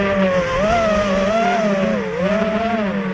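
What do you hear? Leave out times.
GEPRC X250 FPV race quadcopter's four Racerstar 2205 2300kv brushless motors spinning DAL 5045 three-blade props, heard from the onboard camera.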